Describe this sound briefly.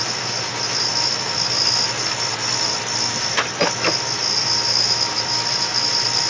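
A continuous high-pitched trill, of the kind crickets make, running with brief pauses over a low steady hum. A few light clicks and knocks from a hand and rag working over an electric motor's metal housing.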